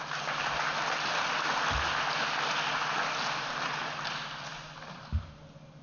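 Audience applauding, faint, starting at once and dying away about five seconds in, with a soft low thump near the end.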